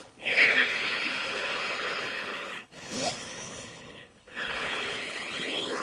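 A woman breathing deeply and audibly: two long breaths of about two and a half seconds each, with a short pause between them.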